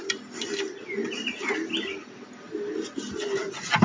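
A puppy chewing and gnawing at its own leg on a wooden deck: faint scattered clicks and rustles of teeth and paws, with a sharp thump near the end.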